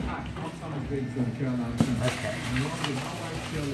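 Wood-finish fireplace mantel panels being handled and fitted onto the base frame: a sharp knock at the start and another about two seconds in, under low background voices.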